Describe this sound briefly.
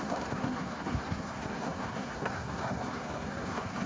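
A small, shallow stream running steadily, its water spilling over a low step into a shallow pool in an even, unbroken rush.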